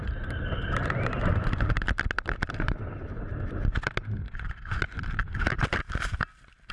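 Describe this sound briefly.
Wind buffeting the microphone of a GoPro slung under a kite, with rapid rattles and knocks from the loosely fastened camera as it tumbles.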